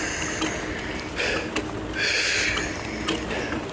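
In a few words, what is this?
breathing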